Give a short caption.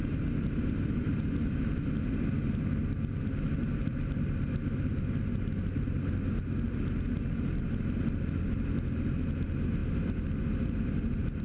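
Cessna TU206G's turbocharged six-cylinder engine and propeller running at low power through the landing approach and rollout, a steady deep drone.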